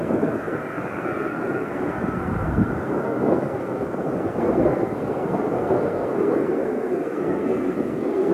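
Rolls-Royce Cullinan test prototype's engine running as it drives across snow, a continuous rumble with a wavering engine note that grows louder near the end.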